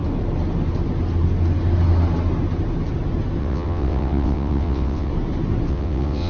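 City bus engine running under way, heard from inside the bus as a steady low drone with road noise. The drone swells about one and a half seconds in, then eases off.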